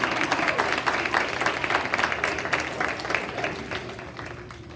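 Audience applauding, many hands clapping at once; the applause fades away over the last couple of seconds.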